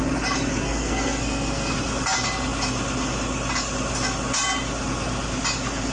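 Large forklift's engine idling steadily, with four short metallic clinks.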